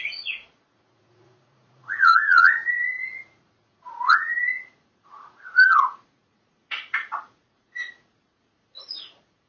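African grey parrot imitating a siren with clear whistles that rise and fall in pitch: a wavering whistle sliding upward, another rising whistle, then a falling one. Short chirps come at the start and again near the end.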